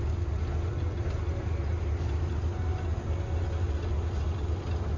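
Heavy goods truck's diesel engine running steadily on the move, a loud low drone with road noise, heard from inside the cab.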